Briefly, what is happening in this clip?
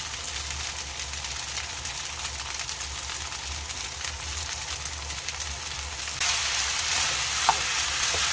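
Fried rice sizzling in a nonstick pan while it is stirred and turned with a wooden spatula, with light scrapes and taps of the utensils on the pan.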